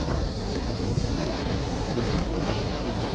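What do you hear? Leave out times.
Strong Hurricane Ian storm wind buffets the microphone in a steady, loud rumble, over heavy surf breaking on the beach.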